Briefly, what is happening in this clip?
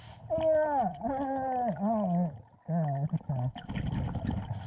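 Scuba diver breathing underwater through a regulator.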